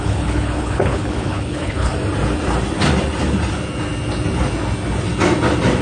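A steel pot boiling hard on a gas burner: a steady low rumble, with a few light clicks scattered through it.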